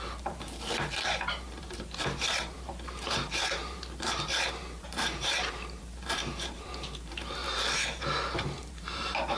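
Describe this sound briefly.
Kitchen knife slicing a bell pepper into strips on a wooden cutting board: a run of irregular crisp cuts, each ending in a light tap of the blade on the board.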